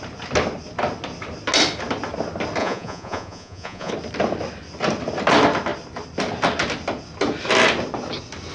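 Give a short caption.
Plastic front cover of a split air conditioner's indoor unit being handled and pressed back into place: a run of irregular clicks and knocks.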